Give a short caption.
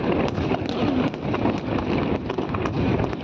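Aerial fireworks bursting in a rapid, unbroken string of bangs and crackles.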